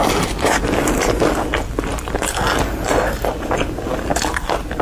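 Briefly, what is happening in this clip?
Close-up eating sounds: a person biting and chewing a crusty, sugar-coated braided bread, with many small irregular crunches and wet mouth noises.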